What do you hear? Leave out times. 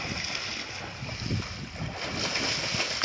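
Water splashing and churning in river shallows as someone wades through it.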